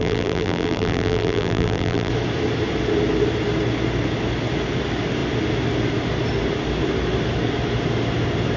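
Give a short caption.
Busan Metro Line 1 subway train, a thyristor-chopper car, running steadily through a tunnel as heard inside the passenger car: an even rumble of wheels and running gear with a faint steady whine over it.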